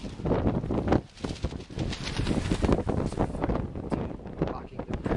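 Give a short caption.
Wind buffeting a camcorder's microphone, in uneven gusts with a heavy low rumble.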